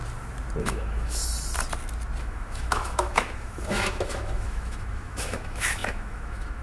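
Plastic deli containers being handled and set down on a wooden cutting board: scattered light knocks and clatters, with a brief rustle about a second in, over a steady low hum.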